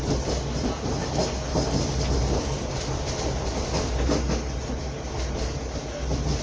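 Passenger train running at speed, heard from inside the carriage: a steady low rumble of wheels on the track.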